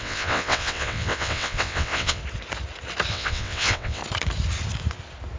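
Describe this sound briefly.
Paper rustling with sharp crinkles and ticks as the paper wrap-around band is slid off a paperback comic book by hand, over a low handling rumble.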